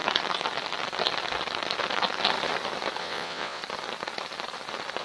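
Steady rain falling on a fabric tarp stretched over the back of a Jeep, with scattered individual drops ticking.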